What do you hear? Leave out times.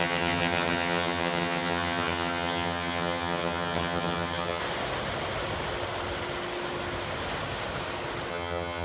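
Freight train autorack cars rolling past on the main line, a steady rumble and clatter of wheels on rail.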